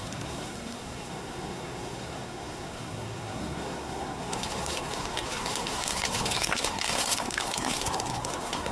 Berlin: Vermessungspunkt Friedel- / Pflügerstraße - Klangvermessung Kreuzkölln ::: 09.11.2012 ::: 01:22
Berlin, Germany, 9 November 2012, 01:22